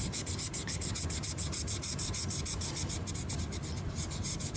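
Imagine Ink magic marker scribbling quickly back and forth on a colouring-book page: a dry, rubbing scratch at about ten strokes a second, easing off for about a second some three seconds in and then picking up again.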